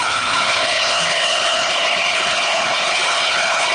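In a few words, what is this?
meat grinder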